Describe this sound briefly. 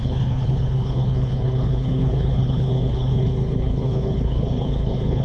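Toro zero-turn riding mower's engine running steadily at mowing speed while cutting grass.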